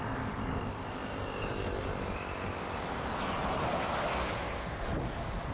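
Highway traffic, with a coach bus passing close by; its engine and tyre noise swell about four seconds in.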